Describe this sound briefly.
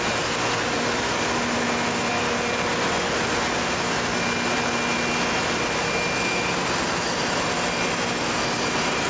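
Dry ice production machinery running steadily: a constant dense mechanical noise with a steady hum.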